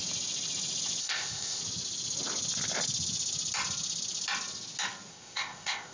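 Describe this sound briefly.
Footsteps and sharp metallic taps on the steel steps and grating of a Caterpillar 773F haul truck, about half a dozen distinct clicks.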